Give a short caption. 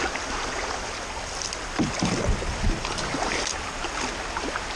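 Fast river water rushing along a canoe as it is paddled.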